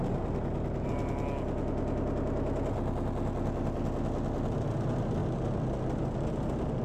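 A 15-inch subwoofer playing loudly in a welded 1 mm sheet-metal box. It comes as a rapid, steady train of pulses over a low, sustained bass.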